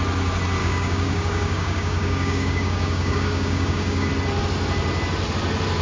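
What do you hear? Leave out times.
Heavy diesel engine of earthmoving equipment running steadily with a deep drone, its pitch drifting slightly.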